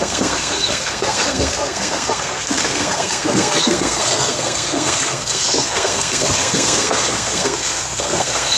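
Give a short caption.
Shallow seawater splashing and lapping as people wade through it at a rocky shore: a steady wash of noise full of small splashes.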